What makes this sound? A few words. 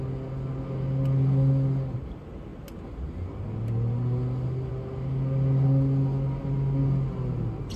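engine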